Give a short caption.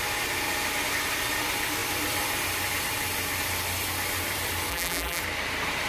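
Band sawmill running steadily as its blade saws through a teak log.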